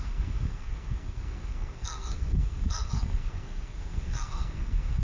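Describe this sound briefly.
Gusty wind rumbling on an outdoor microphone, with about eight short honking bird calls at uneven intervals.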